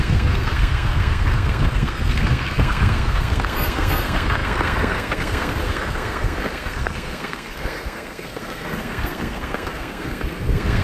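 Wind buffeting the microphone of a camera carried on a moving mountain bike: a rough low rumble over a steady hiss. The rumble eases off for a few seconds about two-thirds of the way through, then returns.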